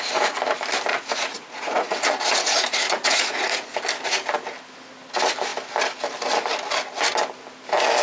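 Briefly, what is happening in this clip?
Stiff drafting-vellum sheets rustling and crackling as they are flexed, slid and slotted together, with irregular small clicks and a few longer swishing rustles.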